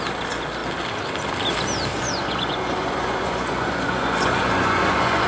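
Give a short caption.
Engine of a game-drive vehicle running steadily as a low hum under a noise bed.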